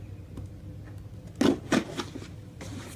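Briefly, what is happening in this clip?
Cardboard shipping box being torn open by hand, with sharp irregular snaps and tearing.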